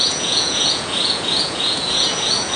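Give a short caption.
Rainforest insects calling in chorus.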